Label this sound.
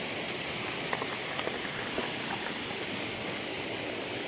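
stream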